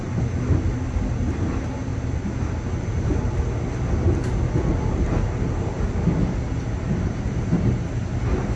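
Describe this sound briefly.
Suin–Bundang Line electric commuter train running, heard from inside the carriage as a steady low rumble.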